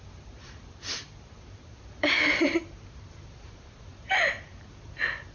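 A woman's short breathy vocal sounds, gasps or breaths without words, four times, the loudest about two seconds in.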